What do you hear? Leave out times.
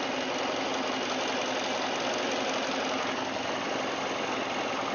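Chevrolet HHR's Ecotec four-cylinder engine idling steadily with the cooling system open, left running so trapped air purges out of the coolant after a drain and refill.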